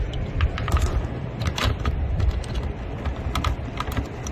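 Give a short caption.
Irregular light clicks and taps, like typing or small plastic parts being handled, scattered through a low steady background.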